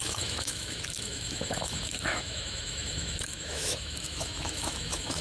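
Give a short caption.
Close-miked eating by hand: fingers squishing and picking through a curried whole fish and rice, with wet chewing and frequent irregular lip smacks and clicks.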